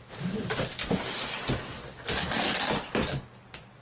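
Knife cutting and scraping along the packing tape on the top seam of a cardboard box, with the tape tearing and the cardboard rasping; a couple of short taps follow near the end.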